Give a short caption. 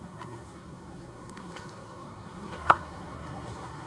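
Shallow river water gurgling and lapping around a pair of waterproof boots standing in the current.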